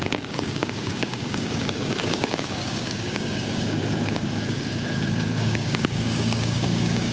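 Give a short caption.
Steady rain falling on tree leaves, an even hiss with many separate drops ticking through it.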